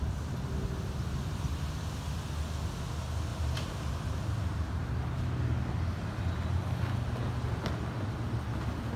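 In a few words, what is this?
traffic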